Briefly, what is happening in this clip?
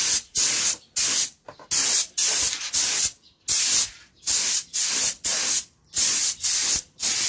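Compressed-air paint spray gun hissing in short repeated trigger pulls as paint is sprayed onto an engine case.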